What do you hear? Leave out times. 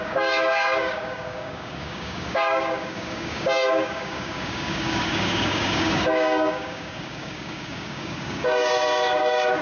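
Diesel freight locomotive's air horn sounding a series of blasts at a grade crossing: three longer blasts, a few short ones.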